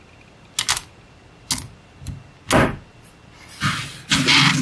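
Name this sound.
magnetic balls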